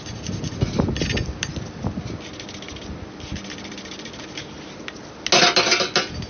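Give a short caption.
Hand rubbing and scraping on the old shovel in irregular strokes, with a few sharp knocks.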